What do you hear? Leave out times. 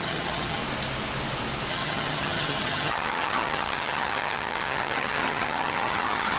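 Hot oil sizzling as battered pieces deep-fry in a wok, a steady hiss.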